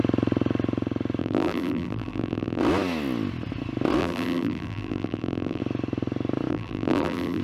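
Motocross bike engine running at idle, its throttle blipped four times in quick revs that rise and fall in pitch.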